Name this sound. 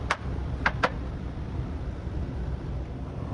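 machinery hum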